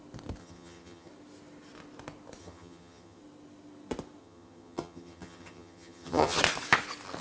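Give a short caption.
Glossy magazine pages being handled and turned by hand: a few light taps and paper clicks.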